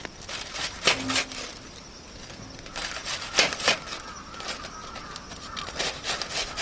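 Kitchen knife crunching through crisp panko-breaded fried cutlets on a cutting board: a string of short, crackly cuts.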